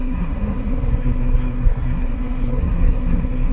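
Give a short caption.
Inside the cab of a Siemens Combino tram: a steady low rumble with a constant electrical hum.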